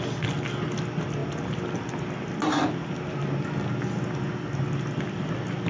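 Pot of fish broth simmering on a stove, with a steady faint bubbling. There is one brief loud clatter a little under two and a half seconds in.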